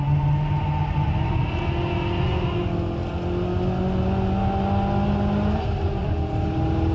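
Mitsubishi Colt Ralliart's turbocharged four-cylinder engine pulling hard at track speed, heard from inside the cabin, its pitch climbing slowly and dropping once about five and a half seconds in as it shifts up a gear before climbing again.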